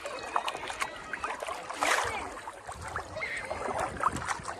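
Sea water lapping and sloshing close to the microphone as a person wades through the sea, with many small irregular splashes and drips.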